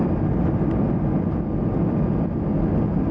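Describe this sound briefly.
Jet airliner's engines at takeoff power heard from inside the cabin, a loud steady rushing noise with faint high whine tones, through the takeoff roll and lift-off.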